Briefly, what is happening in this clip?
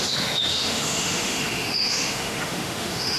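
Several birds singing, with repeated quick trills and chirps over a soft steady hiss of outdoor ambience.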